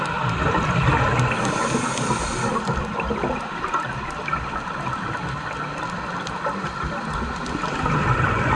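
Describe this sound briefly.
Scuba diver breathing through a regulator underwater.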